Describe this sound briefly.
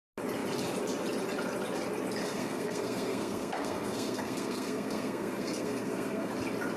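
Kittens playing with a clear plastic ball on a hardwood floor: scattered light taps and rolling.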